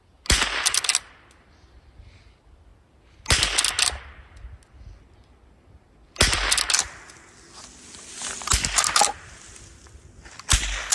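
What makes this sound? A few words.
rifle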